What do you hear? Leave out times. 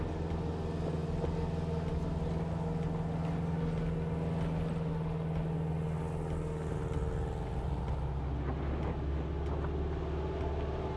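Volkswagen Vanagon van's engine running at steady low revs as the van crawls up a rocky trail.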